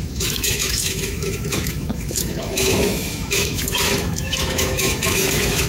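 Lemon halves squeezed by hand over a steel mesh strainer: faint wet squishing with scattered small clicks and taps throughout.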